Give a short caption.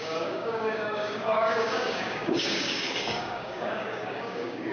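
Several voices talking and calling out in a large, echoing gym, with a few knocks and clinks of gym equipment among them.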